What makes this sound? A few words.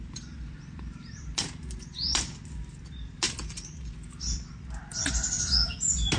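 bolo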